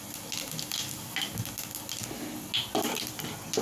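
Whole spices (cumin seeds and whole garam masala) crackling and sizzling in hot mustard oil as they temper, with scattered sharp pops throughout. A few louder knocks come from a wooden spatula stirring in the pan near the end.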